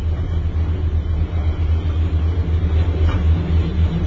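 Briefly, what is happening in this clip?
Low, steady rumble inside a moving gondola cabin as it travels along the cable, with a few faint clicks.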